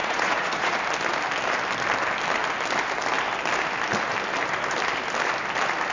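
Members of parliament applauding steadily at the close of a speech, many hands clapping in one continuous, even wash of sound.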